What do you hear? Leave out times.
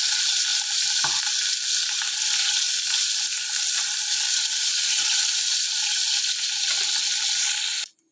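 Paneer cubes sizzling in hot oil in a nonstick frying pan.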